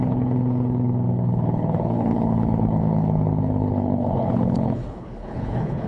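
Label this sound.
engine brake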